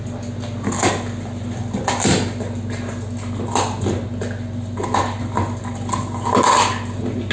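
Dog chewing a hard treat, with irregular sharp crunches and clicks about once a second; the loudest comes about two-thirds of the way through.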